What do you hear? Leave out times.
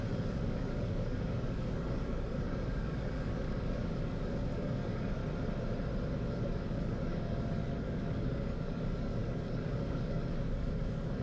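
Fendt 412 Vario tractor's diesel engine running steadily under load, heard from inside the cab, as the tractor pushes and spreads grass silage on the bunker with a front silage distributor.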